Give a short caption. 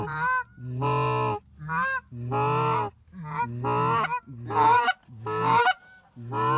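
Canada goose calling: loud, rapid runs of honks and clucks with short pauses between them.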